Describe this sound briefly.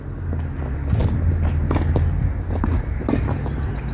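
Tennis ball struck by rackets during a doubles rally: sharp pops.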